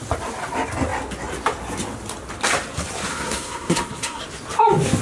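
Golden retriever puppies at play: scattered taps and scuffles of paws on the floor and cardboard, with one short, loud puppy yip near the end.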